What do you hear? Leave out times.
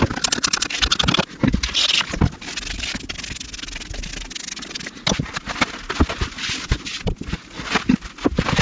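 Paper towel rustling and rubbing by hand as small screws, nuts and washers are wiped dry, with light clicks of the metal parts.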